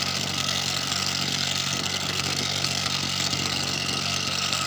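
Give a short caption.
Brush cutter engine running steadily at high throttle, driving a water-pump head attachment.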